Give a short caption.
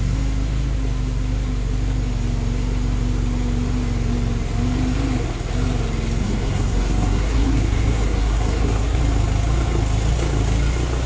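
Ford Model T's four-cylinder engine running as the car drives.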